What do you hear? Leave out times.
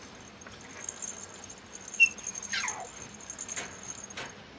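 Mame shiba puppy whimpering in high-pitched squeaks.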